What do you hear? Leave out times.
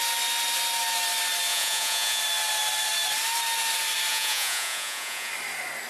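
Corded electric drill spinning a wire cup brush against a rusty rifle barrel, stripping the rust: a steady high motor whine over the hiss and scratch of the wire on the metal.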